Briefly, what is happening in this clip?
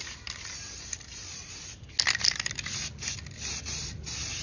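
Aerosol spray paint can hissing in repeated passes, broken by many brief stops between strokes.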